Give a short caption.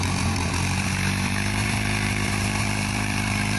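Riding lawn mower engine running steadily under heavy load while pulling against a chained mini tank in a tug of war.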